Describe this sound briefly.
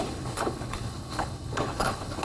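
Plastic accordion side filler panel of a window air conditioner being slid onto its mounting clips and worked into place: scattered light plastic clicks, scrapes and rustles.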